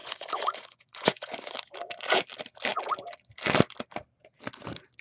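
Plastic wrapping being torn open and crumpled by hand: irregular crinkling and tearing crackles that come in several bursts.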